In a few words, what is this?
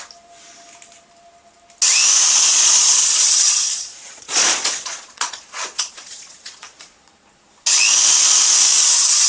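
power drill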